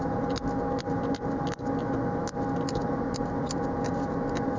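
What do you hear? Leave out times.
Steady hum of the fans in a homemade fume extractor.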